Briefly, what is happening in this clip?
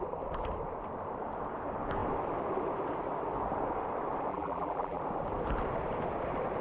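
Mountain stream rushing steadily over rocks.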